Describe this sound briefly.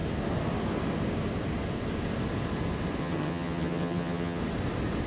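Overhead grab crane running in a steel plant bay: a steady, loud mechanical rumble with a low hum under it as the clamshell grab is moved over the bunker.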